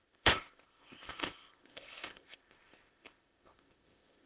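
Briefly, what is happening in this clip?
Plastic DVD cases being handled: irregular clicks, taps and rustling, with a few sharp snaps.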